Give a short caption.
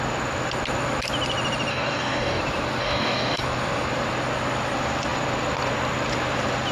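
Steady outdoor background hiss with a low hum, broken by a few sharp clicks.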